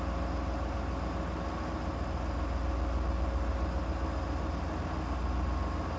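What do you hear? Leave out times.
Tugboat's 450-horsepower engines running at a constant speed, a steady deep throb with a slow rise and fall in loudness and a steady hum above it.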